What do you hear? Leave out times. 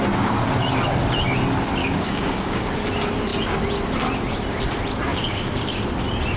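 Small birds chirping again and again over the rumble of wind and handling on a moving phone microphone.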